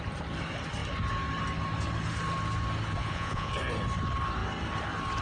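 A steady engine drone, a low hum with a thin high whine held on top of it.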